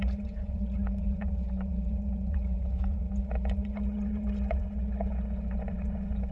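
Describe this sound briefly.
Small boat's motor running steadily at low speed while towing, a constant low hum that does not change in pitch.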